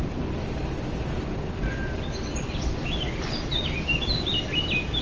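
Steady background hiss, with birds chirping from about two seconds in: quick chirps that glide up and down in pitch.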